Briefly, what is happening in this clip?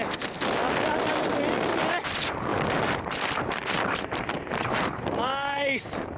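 Heavy wind rushing and buffeting over the microphone of a bicycle-mounted camera on a fast downhill run.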